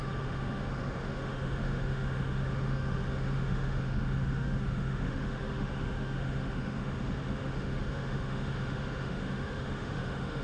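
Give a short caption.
Steady drone of a small jump aircraft's engine and propeller, heard from inside the cabin, with a constant low hum over a rumble.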